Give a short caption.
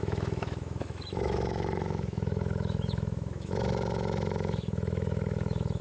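Big cat growling in a low, pulsing rumble.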